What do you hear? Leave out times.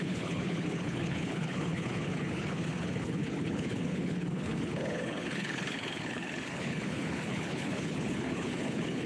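Many vintage motorcycle and scooter engines running together as riders pull away in a procession, a continuous mix of idling and revving engines.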